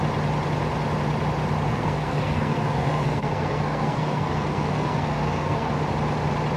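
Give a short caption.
Heavy diesel engines idling steadily.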